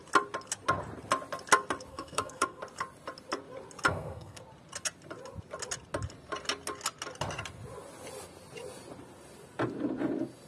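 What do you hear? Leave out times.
Spark plug socket wrench turned in an engine's plug well, unscrewing a spark plug.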